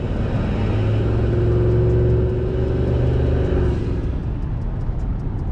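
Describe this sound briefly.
Turbocharged 5.4-litre V8 of a 2003 Ford F-150 pulling under light boost, heard from inside the cab.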